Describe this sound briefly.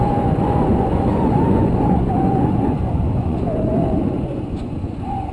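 Motorcycle engine running under way, with a steady wavering whine and wind rushing over the microphone.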